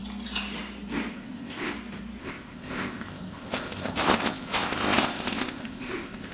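A kettle-cooked potato chip bag crinkling as chips are taken out, loudest about halfway through, with crunchy chewing of the chips.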